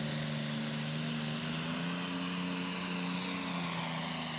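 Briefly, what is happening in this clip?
Turbocharged diesel engine of a John Deere super stock pulling tractor running flat out under load on a pull.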